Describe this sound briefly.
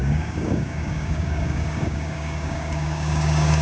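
Kubota DC-70 Plus combine harvester's diesel engine running steadily as the tracked machine drives across the rice field, with irregular knocks and clatter over the first two-thirds.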